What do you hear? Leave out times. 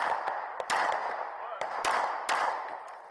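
Rapid pistol fire in pairs and short strings, each shot echoing, as the shooter moves through a course of targets.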